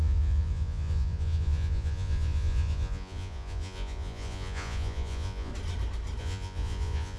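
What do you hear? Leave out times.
Cammed 5.0 L V8 of a 1987 Ford Mustang GT running at low speed with a deep, steady exhaust rumble, the level swelling and dipping as the car creeps forward.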